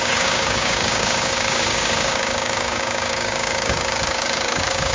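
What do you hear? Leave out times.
A 2005 Ford Transit short-wheelbase van's diesel engine idling steadily.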